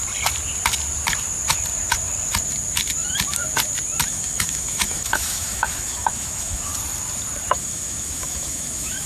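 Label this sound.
curry leaves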